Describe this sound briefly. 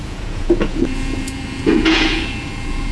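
Metal tools and clutch parts being handled at a tool cart: several scrapes and clanks.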